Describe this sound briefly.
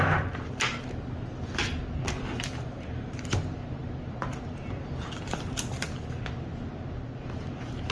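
Unboxing noises: a cardboard shipping box being opened.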